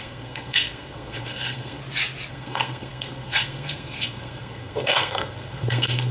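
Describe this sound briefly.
Plastic heat-shrink wrap on an 18650 lithium-ion battery pack being cut with a small blade and peeled off.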